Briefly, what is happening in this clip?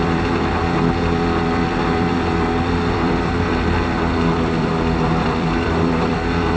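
Small outboard motor running at a steady speed, pushing the boat along: an even, unchanging drone.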